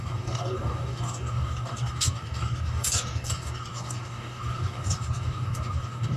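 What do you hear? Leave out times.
Wet mouth clicks and lip smacks from sucking meat off a chicken bone, a few sharp ones scattered through, over a steady low machine hum with a faint steady higher tone.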